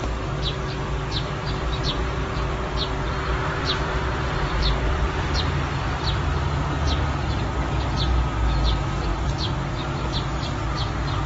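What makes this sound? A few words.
bird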